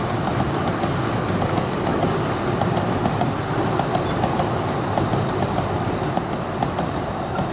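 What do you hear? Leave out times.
A 10.25-inch-gauge miniature steam train, locomotive and passenger coaches, running past.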